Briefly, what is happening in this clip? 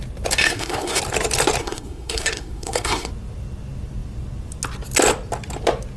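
A hand rummaging through a bin of loose spare model-locomotive parts: small plastic and metal pieces clattering and clinking against each other in irregular bursts.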